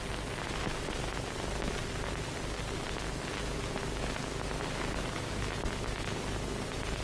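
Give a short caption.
Steady hiss of an old optical film soundtrack, dotted with scattered clicks and crackles.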